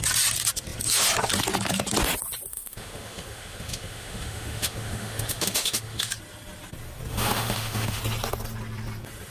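A car engine running at idle as its tyre rolls over and crushes drink cans and a plastic toy, with many sharp crackles and crunches over a steady low hum.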